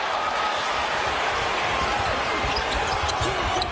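Basketball arena crowd noise during live play, with a few basketball bounces on the hardwood court.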